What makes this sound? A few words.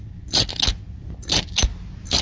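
sparker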